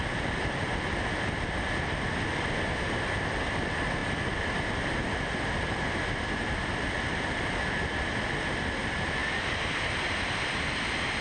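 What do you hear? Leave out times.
RC model airplane's motor and propeller running with a steady high whine under heavy wind rush, heard from a camera riding on the plane.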